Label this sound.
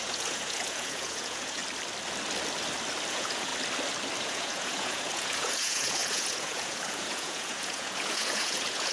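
stream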